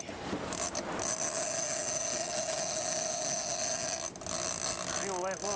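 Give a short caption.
Steady mechanical drone from machinery on a sportfishing boat.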